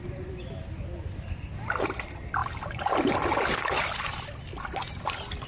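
Water splashing and sloshing as a hand grabs a hooked fish thrashing at a bottle trap in shallow river water. It starts about one and a half seconds in with a few splashes, is loudest and most continuous in the middle, and dies away near the end.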